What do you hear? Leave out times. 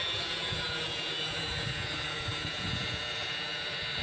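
Electric angle grinder grinding against a metal bracket in four long passes, the harsh grinding easing off briefly between them.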